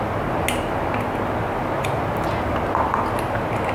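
Small metal clicks of a key and padlock being handled: a single click just under a second in and a couple of quick clicks about three seconds in, over a steady background hiss.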